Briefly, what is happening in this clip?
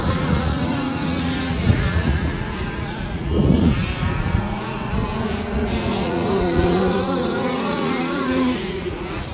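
Several 1/5-scale petrol RC cars (HPI Baja, Losi 5ive type) with small two-stroke engines buzzing and revving up and down as they race, their pitches overlapping.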